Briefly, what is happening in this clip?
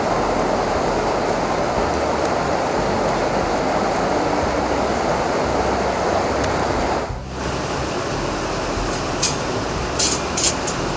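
River water rushing steadily.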